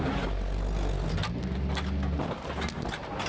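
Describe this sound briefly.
Four-cylinder demolition-derby car engine revving hard, heard from inside the stripped cabin, its pitch climbing again and again as the driver accelerates. Several sharp metal bangs and clanks cut through it.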